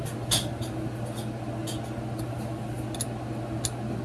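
Scattered small clicks and light scrapes of a thin metal tool working at a small plastic part, the sharpest a little under half a second in, over a steady low hum.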